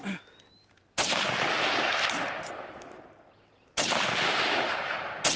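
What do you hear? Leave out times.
Ten rifle shots from an SKS rifle, each with a long echoing tail: one.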